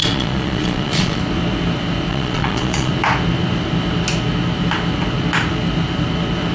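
Scattered light clicks and taps of a small screwdriver working on screws and parts inside an opened iMac, about eight in all, the sharpest a little before halfway, over a steady room hum.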